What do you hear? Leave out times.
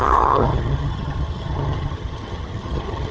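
Wind rumbling on an action camera's microphone.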